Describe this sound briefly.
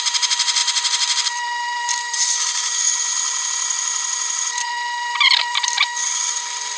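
Tormek sharpening machine's motor running with a steady high whine. A tungsten carbide fly cutter is held to the turning wheel, grinding its top face, and rasps against the wheel in short strokes a few times.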